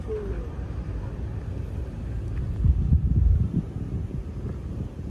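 Wind buffeting the microphone, a low rumble that gusts hardest about two and a half to four seconds in, after a brief snatch of voice at the start.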